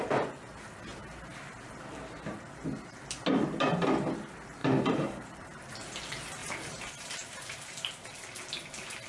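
Butter and oil sizzling in a hot frying pan as the butter melts, the fine crackle growing denser in the second half. A few brief, louder sounds break in at the very start and around the middle.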